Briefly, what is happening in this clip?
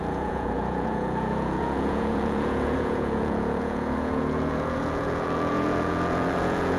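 Go-kart motor heard from the driver's seat, its pitch climbing as the kart accelerates along the straights and dropping back for the corners, over and over, with the sound ringing in a large indoor hall.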